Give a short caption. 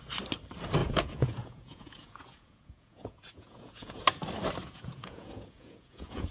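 Handling noise from a handheld camera moved about a car body.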